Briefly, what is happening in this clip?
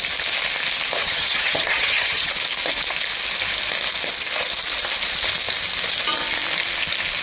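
Fish pieces sizzling in hot oil in a metal wok, with a steel spatula clicking and scraping against the pan now and then as they are turned.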